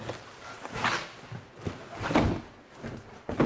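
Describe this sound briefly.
Cardboard scraping and rustling as a large outer shipping box is worked up and off the inner box.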